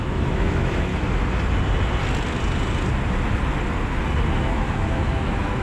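Street traffic noise: cars running past, a steady low rumble with no single event standing out.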